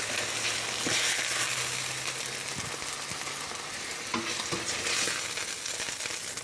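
Pork chops sizzling in hot olive oil in a stainless steel skillet as they are lifted out with metal tongs, with a few light clicks of the tongs against the pan. The sizzle swells about a second in and then slowly dies down, the burner having just been turned off.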